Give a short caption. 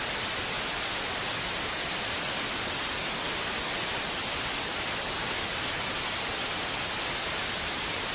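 Loud, steady static-like hiss, even throughout, with no rhythm, knocks or other distinct events in it.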